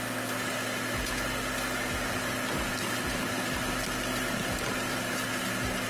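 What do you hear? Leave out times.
Steady hum of kitchen appliances, broken by a few sharp clicks and taps from spice shakers and a plastic bowl being handled in a steel sink.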